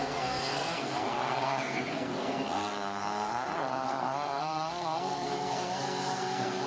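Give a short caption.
Several 1/5-scale RC Baja buggies with small two-stroke petrol engines racing at once. Their overlapping engine notes keep rising and falling as they rev and back off around the track.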